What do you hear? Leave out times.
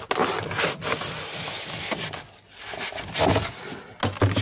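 Cardboard box packaging being handled: the lid slides off and the inner tray and paper cover are shuffled, giving uneven rustling and light knocks.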